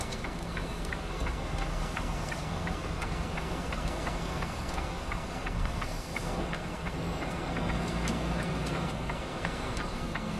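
Semi truck's diesel engine idling, heard from inside the cab, with a turn-signal relay ticking steadily about three times a second.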